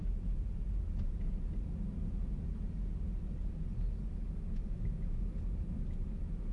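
Steady low rumble of a moving car, road and engine noise heard inside the cabin.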